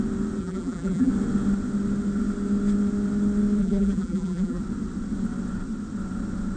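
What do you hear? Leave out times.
BMW E36 318is four-cylinder engine heard from inside the cabin, driven hard on track.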